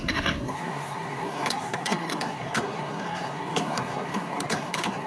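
Scattered light clicks and taps of a utensil against a food container and bowl as pulled pork is dug out and portioned, over a faint steady hum.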